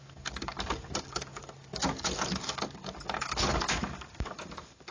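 A bunch of keys jangling and clinking at a door lock, with irregular clicks and rattles as the door is unlocked and opened, busiest around the middle.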